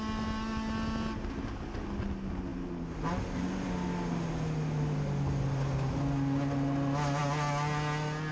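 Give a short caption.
Race car engine heard from inside the cockpit, driven hard around a circuit.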